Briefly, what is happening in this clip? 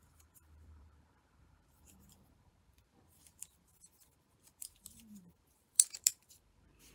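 Small scattered clicks and soft rustles of tatting shuttles and cotton thread being handled and pulled.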